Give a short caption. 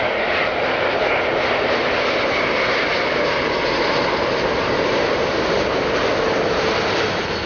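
Airbus A350's jet engines as the airliner passes low on final approach: steady jet engine noise with a rushing hiss.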